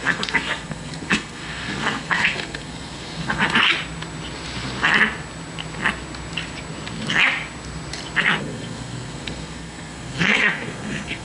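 Siamese cat making a string of short, caterwauling cries, about one a second, while playing with a chewed feather.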